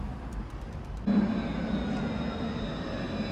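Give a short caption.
Low-floor electric trams running on curved track, with a low rumble and drawn-out high-pitched wheel squeal.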